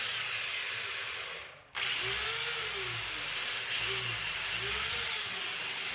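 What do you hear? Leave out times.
Corded electric drill boring a hole through a cabinet door for knob hardware, running steadily with its pitch wavering as it bites.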